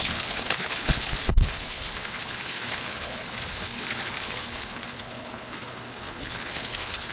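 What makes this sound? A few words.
vacuum cleaner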